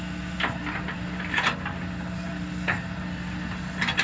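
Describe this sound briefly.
Kobelco SK200 excavator's diesel engine running steadily under work.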